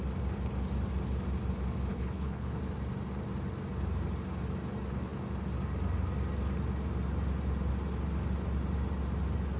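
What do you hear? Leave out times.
Scania N230UD OmniCity double-decker bus's diesel engine and road noise, heard from the upper deck as a steady low hum.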